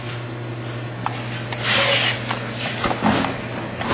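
Steady low hum from a Sorvall Super T21 refrigerated centrifuge standing with its rotor still, its cooling already running. A sharp click comes about a second in, followed by rustling and a few clicks from the lid and chamber being handled.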